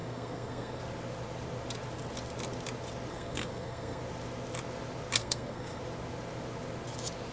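Scissors snipping ribbon in short, irregular cuts, trimming small round spots, with the loudest pair of snips a little after halfway. A steady low hum runs underneath.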